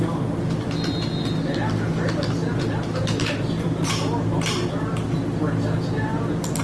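Computer keyboard typing: scattered, irregular keystroke clicks, a few seconds apart and sometimes in quick pairs, as numbers are entered into a spreadsheet. A steady low hum runs underneath.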